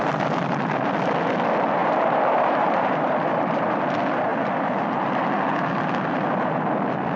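Steady rushing noise, a soundtrack ambience, that starts abruptly a moment in after a brief dead silence and then holds even.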